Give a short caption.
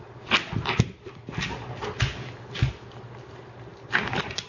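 A dog pawing and scratching at a hardwood floor, chasing a laser dot: a run of short scrapes and claw clicks, irregularly spaced.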